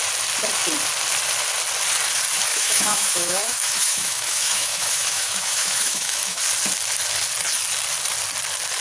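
Shredded chicken with chili paste and green chilies sizzling in a hot oiled wok, with a steady frying hiss, while a spatula stirs and scrapes it around the pan.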